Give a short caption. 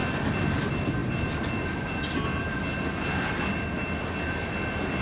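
Freight train cars rolling past at close range: a steady rumble of wheels on rail, with irregular clacks as the wheels cross the rail joints and a faint steady high-pitched ring above it.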